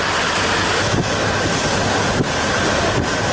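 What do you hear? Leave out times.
Steady rush of wind over the microphone and water along the hull of a moving tour boat, with the boat's engine humming low underneath.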